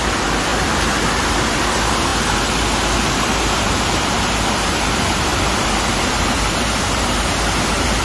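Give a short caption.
Water rushing steadily over a small rocky cascade of rapids.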